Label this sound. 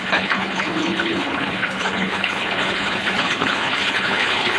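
frying oil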